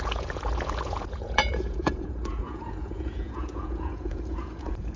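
Thick curry bubbling in a metal pot over a wood fire, with a sharp metallic clank about one and a half seconds in as the lid goes back on the pot. The fire pops and crackles now and then.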